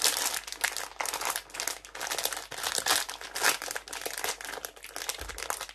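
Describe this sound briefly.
Clear plastic snack bag crinkling as it is handled and ripped open, with dense, irregular crackles throughout.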